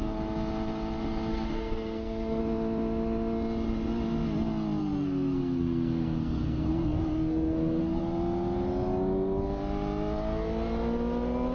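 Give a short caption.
BMW M1000RR's inline-four engine running through a full titanium exhaust (Akrapovic headers, SC Project slip-on), heard from the rider's seat.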